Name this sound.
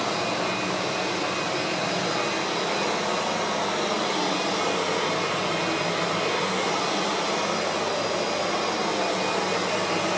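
vacuum cleaner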